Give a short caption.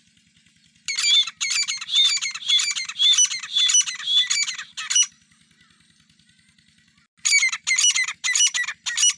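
A male and female grey francolin calling as a pair.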